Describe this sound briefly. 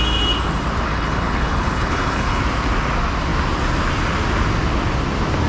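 Steady road traffic noise from cars passing close by on a busy city street.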